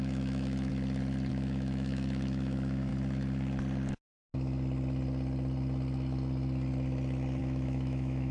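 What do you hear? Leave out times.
Small boat's outboard motor idling with a steady low hum.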